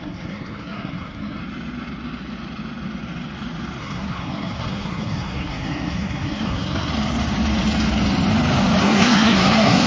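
LMS Jubilee class three-cylinder 4-6-0 steam locomotive 45596 Bahamas approaching at speed under steam with its train. The sound of its exhaust and running gear grows steadily louder and is loudest near the end as it reaches the platform.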